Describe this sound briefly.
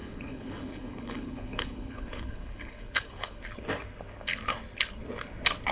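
Close-up chewing of mouthfuls of sesame seeds and other seeds in passion fruit pulp: a dense, irregular run of sharp crunches and crackles as the seeds are bitten and chewed.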